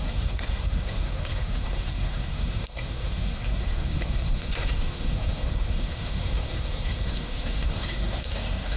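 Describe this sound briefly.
Scattered clinks of a metal ladle and spoon against a steel pot and a plate as soup is ladled and poured over rice, with the pot of soup simmering over charcoal and a steady low rumble underneath.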